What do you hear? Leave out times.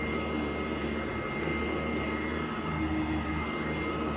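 Sanitaire SC886 commercial upright vacuum running over carpet: a steady motor hum with a constant high whine.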